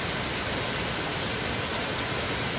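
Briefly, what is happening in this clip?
Waterfall and its rocky cascades rushing steadily, an even roar of falling water at constant loudness.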